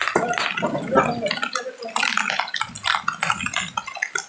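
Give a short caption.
River water splashing and dripping around a wooden raft ferry, with many irregular small clicks and knocks.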